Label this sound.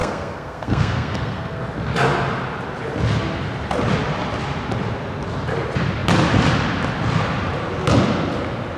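basketball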